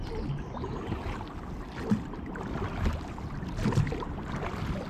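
Moving river water around a small inflatable boat, with wind buffeting the microphone as a low rumble, and two light knocks about two and four seconds in.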